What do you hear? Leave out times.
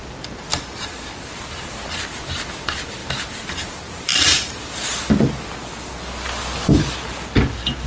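Sako TRG M10 rifle chassis and handguard being handled with a small tool: soft rubbing and light clicks of parts.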